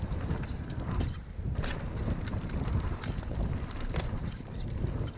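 Wind buffeting the camera's microphone as a mountain bike rides fast down a dirt trail, with tyre noise and frequent short rattles and clicks from the bike going over bumps.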